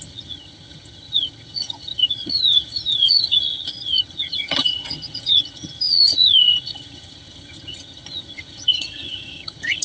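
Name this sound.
prairie-chicken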